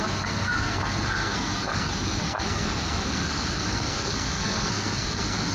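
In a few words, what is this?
footsteps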